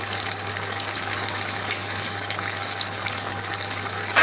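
Large pot of chopped onions, carrots and peppers boiling hard in liquid as they cook down into curry base gravy: a steady bubbling hiss with many small pops and one sharper crackle near the end.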